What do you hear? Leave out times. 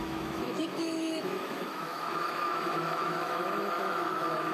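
Electric kitchen blender running steadily, grinding moringa leaves with rice-washing water, with people's voices in the background.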